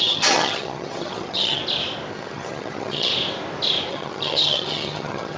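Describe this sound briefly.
A bird chirping repeatedly.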